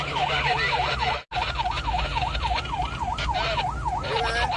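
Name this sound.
ambulance siren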